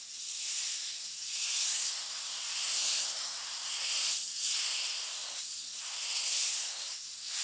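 Siphon-feed airbrush spraying paint: a continuous high hiss of air and atomised paint that swells and eases in waves every second or two as the brush sweeps around.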